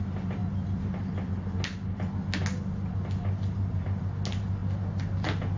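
Several short clicks and crackles from a 2-liter plastic Coke bottle and its screw cap as the cap is twisted off and handled, over a steady low hum.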